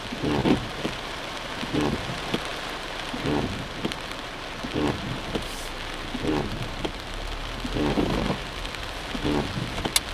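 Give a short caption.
Heavy rain drumming on a car's roof and windshield, heard from inside the cabin.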